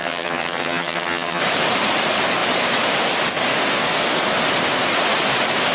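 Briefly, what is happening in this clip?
Whitewater rapids of a swift, high brook rushing in a steady, unbroken roar of water.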